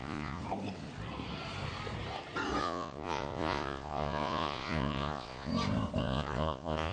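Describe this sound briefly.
Young domestic pigs grunting and squealing in a pen.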